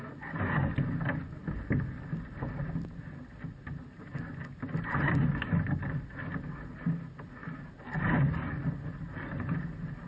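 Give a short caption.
Small waves lapping and slapping against a floating platform at the waterline, in uneven sloshes with several louder slaps.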